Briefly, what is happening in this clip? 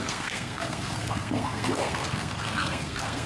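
Water splashing and sloshing in a crowded crocodile pool, with many small irregular splashes as the crocodiles swim and jostle.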